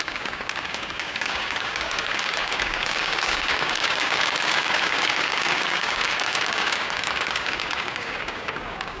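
Spectators clapping: a burst of applause that swells to a peak midway and dies away over about nine seconds.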